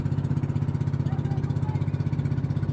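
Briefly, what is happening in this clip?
Small boat's engine running steadily under way: a loud, even, low drone with a fast regular pulse.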